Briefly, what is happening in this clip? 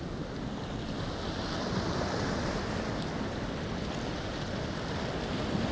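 Ocean surf breaking and washing in: a steady rush of water that swells in several surges.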